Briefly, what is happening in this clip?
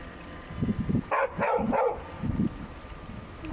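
A dog barking.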